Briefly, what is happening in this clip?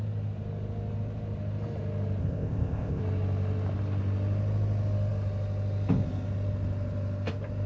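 Caterpillar 256C skid steer loader's diesel engine running as the machine is driven and turned, its engine speed rising and falling.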